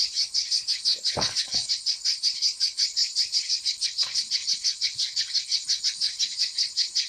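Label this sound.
animal chirping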